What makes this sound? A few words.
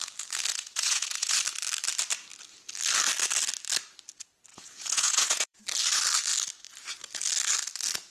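Velcro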